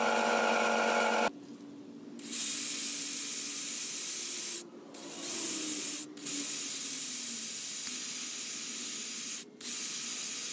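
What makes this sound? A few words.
wood lathe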